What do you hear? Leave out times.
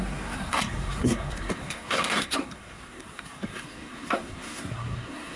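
A thin sheet-metal panel and small parts being handled: scattered light clicks and metallic knocks.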